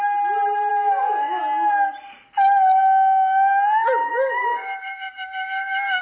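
Husky howling: two long howls held on one pitch, the first breaking off about two seconds in and the second wavering briefly near the middle before holding steady to the end. A second, lower wavering voice joins in twice under the main howl.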